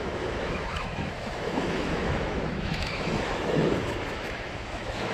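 Small waves washing onto a sandy beach, with wind buffeting the microphone.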